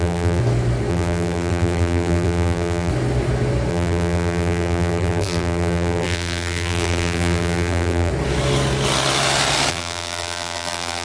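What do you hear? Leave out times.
A corded handheld electric power tool working on the road surface along a trench cut.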